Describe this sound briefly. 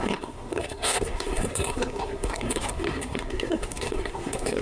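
Crunching and chewing of clay slate bars coated in cream paste: a dense, irregular run of crisp cracks.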